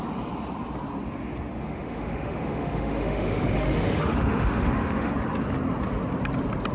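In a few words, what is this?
road traffic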